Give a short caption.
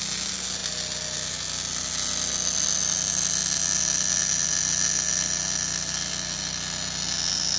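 Automatic bore welder laying a MIG weld bead around the inside of a worn backhoe pin bore, building it up for re-boring.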